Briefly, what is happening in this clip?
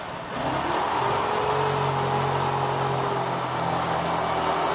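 Jigsaw running steadily as it cuts through blue foam board.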